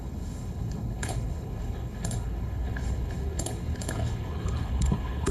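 Computer keyboard keys pressed one at a time, about seven separate clicks spread over a few seconds, the sharpest and loudest near the end.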